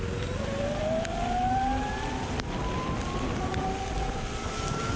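Ather 450X electric scooter's motor whine rising steadily in pitch as the scooter accelerates from low speed, over a steady rush of wind and tyre noise on the wet road.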